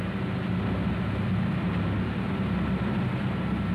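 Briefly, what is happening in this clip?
Ferry boat's engine running steadily under way, a loud low drone, with the rush of churning wake water.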